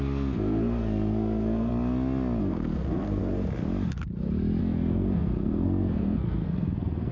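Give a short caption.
Honda CRF250RX's single-cylinder four-stroke engine revving up and down again and again under load on a slow, steep dirt-bike climb.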